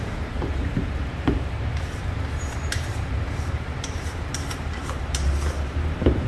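Spatula scraping thick soufflé pancake batter out of a stainless steel mixing bowl into a plastic jug: soft scrapes and squelches with a few light clicks against the metal, over a steady low hum.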